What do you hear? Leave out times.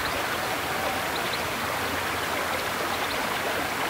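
Steady rushing outdoor ambience.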